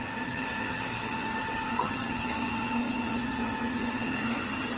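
Hunter Revolution tire changer's motor and drive running steadily with a hum as it demounts a tire, lifting the tire off the wheel. A single sharp click about two seconds in.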